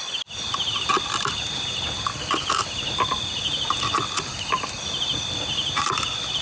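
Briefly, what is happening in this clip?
Knife chopping garlic and green vegetables on a small wooden cutting board: irregular sharp knocks of the blade against the board, a few much louder than the rest. A steady, pulsing insect chorus goes on underneath.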